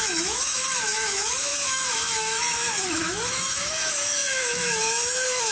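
Hand-held power tool running with a wavering whine over a steady hiss; the whine dips in pitch about three times, as if the tool is briefly loaded, then recovers.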